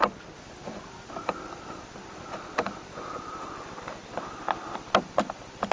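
Irregular sharp clicks and knocks of a metal socket extension tapping against the car door's inner frame while a door-mirror screw is worked into a hard-to-reach spot. The loudest knock comes about five seconds in.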